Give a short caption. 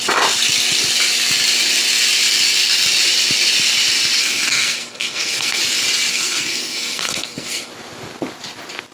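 Scattered sharp clicks and clinks, plausibly a kitten batting a small metal can about on a concrete floor.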